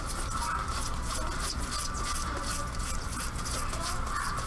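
Stack of baseball trading cards being flipped and slid through a person's hands: a fast, light, irregular rustle of card edges and faces ticking against each other.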